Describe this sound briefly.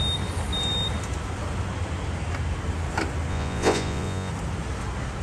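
Steady roaring of a handheld blowtorch flame searing beef skewers on a grill, with a deep rumble underneath.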